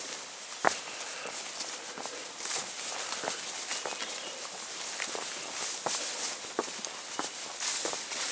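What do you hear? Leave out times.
A hiker's footsteps through tall grass, with irregular rustling and clicks as the boots and legs brush the grass.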